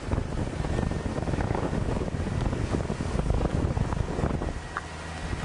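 Strong wind in 25–30 knot gusts buffeting the microphone over the rush and splash of a motorboat's hull running through choppy water. A steady low engine hum comes through near the end.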